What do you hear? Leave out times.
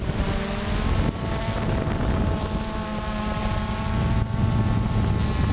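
Quadcopter drone's motors and propellers whining steadily, the pitch shifting up and down as it manoeuvres.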